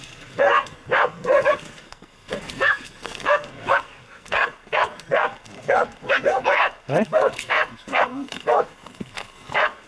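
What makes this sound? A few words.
dog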